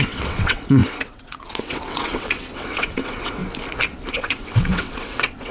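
Close-miked chewing and crunching of a crisp strip of vegan bacon: a string of short, crisp crackles and clicks from the mouth.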